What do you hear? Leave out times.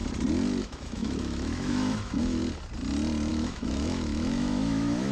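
Enduro dirt bike engine, heard close from the rider's position, revving up and down again and again with the throttle over rough ground.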